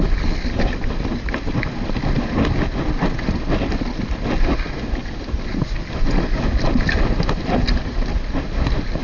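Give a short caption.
Mountain bike rolling over a rocky dirt singletrack: a steady rush of wind on the microphone with frequent knocks and rattles as the bike goes over rocks.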